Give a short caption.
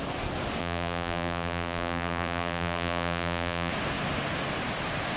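Ocean surf breaking along the beach, heard as a steady, even rushing wash.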